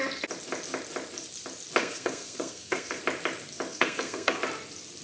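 Kitchen knife chopping carrot and onion on a wooden cutting board: quick, uneven knocks, about five a second, that stop a little before the end.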